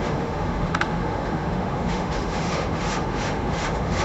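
Soft rubbing and rustling of hands on a glossy paperback picture book held open, with a faint click about a second in.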